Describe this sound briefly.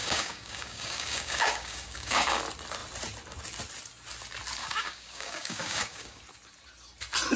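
Plastic mailer and paper postal envelope crinkling and rustling as a package is pulled open by hand.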